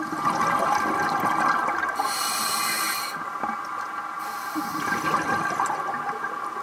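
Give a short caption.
Scuba diver breathing through a regulator underwater.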